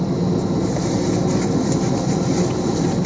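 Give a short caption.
Steady low rumble with a few sharp clicks.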